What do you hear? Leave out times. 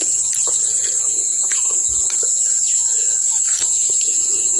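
Steady high-pitched shrilling of an insect chorus, with scattered faint clicks throughout.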